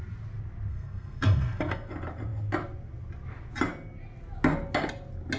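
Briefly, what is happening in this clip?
Metal wrench clinking and knocking against a faucet fitting on a kitchen sink while the fitting is worked loose.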